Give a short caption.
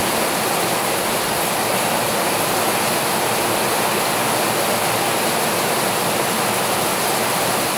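A shallow stream running over stones, a steady rush of water.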